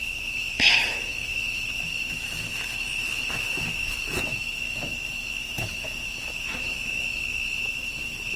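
Night insects trilling in a steady, continuous high chorus. About half a second in there is a short rustle of camera handling, and a few faint knocks follow.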